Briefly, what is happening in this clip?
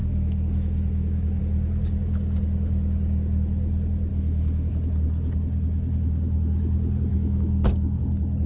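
2009 Chevrolet Corvette's 6.2-litre LS3 V8 idling steadily.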